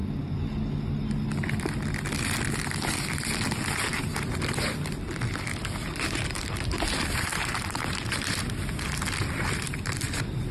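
Grey plastic courier mailer bag crinkling and rustling irregularly as it is gripped and turned over by hand, starting about a second in, over a low background rumble.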